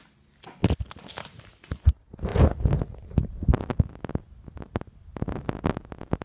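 Close handling noise on a phone's microphone: irregular taps, knocks and rustling, with one sharp knock about two seconds in.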